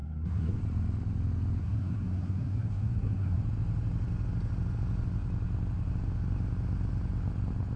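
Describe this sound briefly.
Harley-Davidson V-twin motorcycle running steadily at cruising speed, heard from the rider's seat.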